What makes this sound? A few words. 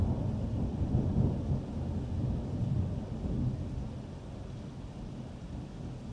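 thunder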